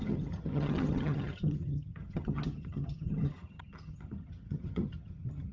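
Water lapping and sloshing in irregular splashes.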